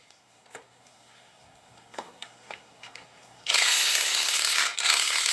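Cordless impact wrench hammering continuously on a spring compressor's screw, compressing a strut's coil spring; it starts about three and a half seconds in, after a few faint metal clicks as the tool is set on the compressor.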